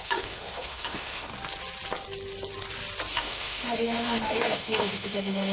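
Jeerakasala rice sizzling as it fries in a pot with whole spices, stirred and scraped with a wooden spatula, the spatula clicking against the pot now and then over a steady hiss.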